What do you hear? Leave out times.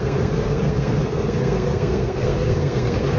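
Subaru WRX's turbocharged flat-four engine running steadily under throttle, heard from inside the cabin with tyre and wind noise at track speed.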